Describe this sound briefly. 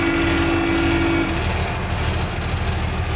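The Fuji Heavy Industries DB11 snow-plough motor car's diesel engine idling steadily while the car is turned by hand.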